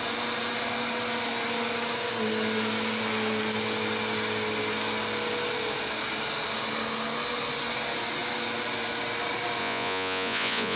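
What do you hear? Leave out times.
Bagless upright vacuum cleaner running steadily on carpet, picking up fine dirt. Its motor hum shifts slightly in pitch as it is pushed back and forth, with a high whine on top.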